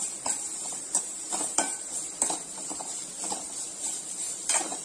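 Metal spoon stirring ridge gourd peel in a pan of hot oil: short clinks and scrapes against the pan about twice a second, over a light steady sizzle.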